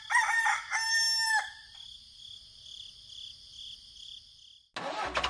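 Rooster crowing once: a few short notes, then one long held note, over a steady high ringing background. About four and a half seconds in, a loud engine noise starts abruptly.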